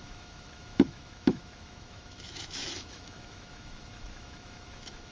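Three sharp taps on a concrete block as it is set down into its mortar bed, two of them close together about a second in. About halfway through comes a short scraping rustle.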